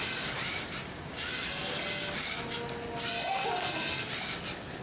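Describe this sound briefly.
Lego Mindstorms NXT card-dealing robot's servo motors and gears whirring in repeated bursts with short pauses between them, as it turns and deals cards one by one.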